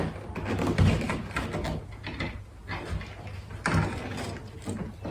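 Plastic clicks and knocks from a screwdriver and small trim pieces being worked on a car's interior door trim, as screws and covers come off. A series of separate knocks, the loudest about half a second in.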